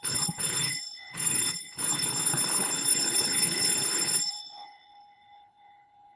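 Electric doorbell with a ringing bell, pressed impatiently: four short rings, then one long ring of about two and a half seconds. The bell tone hangs on faintly for a couple of seconds after it stops.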